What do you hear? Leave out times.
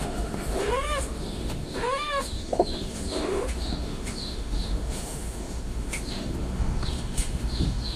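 Kittens mewing.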